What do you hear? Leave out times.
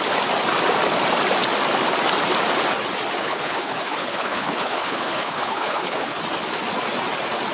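Mountain stream flowing over rocks and shallow riffles.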